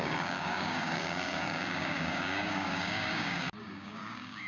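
A pack of motocross bikes running hard together, a dense mass of engine noise with shifting pitches. About three and a half seconds in it cuts off abruptly, and quieter, more distant dirt-bike engines follow.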